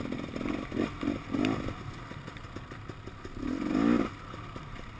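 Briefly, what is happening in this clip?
KTM 250 XC-W's two-stroke single-cylinder engine under way on a trail, pulling in a high gear.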